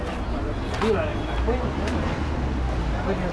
Plaza Salvador Allende, Valparaíso, Chile - market soundwalk
market at Plaza Salvador Allende, soundwalk at afternoon
(Sony PCM D50)
Valparaíso, Región de Valparaíso, Chile